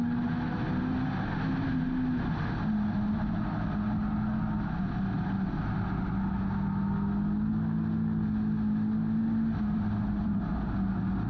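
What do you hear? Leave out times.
Hornet-class race car's engine pulling hard at race speed, its pitch holding.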